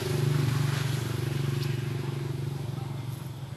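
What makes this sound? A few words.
hum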